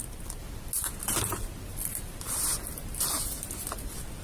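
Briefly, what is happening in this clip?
Scissors snipping a thin craft strip.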